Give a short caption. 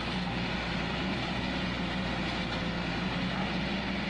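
Kobelco SK200 crawler excavator's diesel engine running steadily at working speed, with the rattle of the machine working and moving on its tracks.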